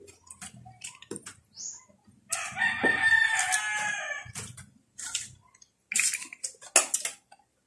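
A rooster crowing once, about two seconds in, lasting about two seconds. Around it come soft clicks and short smacking and sucking sounds of people eating snails.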